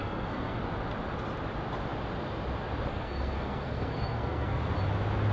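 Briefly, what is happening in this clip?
City street traffic: a steady low engine rumble.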